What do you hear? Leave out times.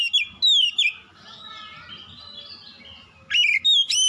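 Oriental magpie-robin (kacer) singing loudly in phrases of rapid down-slurred whistles.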